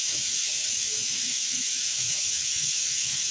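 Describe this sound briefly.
Steady high hiss of background noise, with faint soft rustles from flour being sifted through a plastic mesh sieve.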